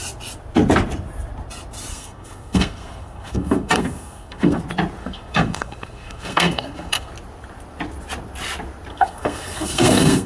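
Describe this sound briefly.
Irregular clunks and knocks, about a dozen, as things are moved about and set down in an aluminum jon boat.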